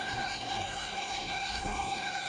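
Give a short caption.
Handheld electric planer running with a steady high whine as its blades shave a wooden board.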